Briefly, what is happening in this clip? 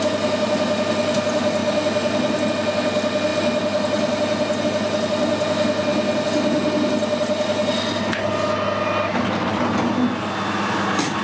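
Manual metal lathe running, turning down a bar with a single-point tool, with a steady whine.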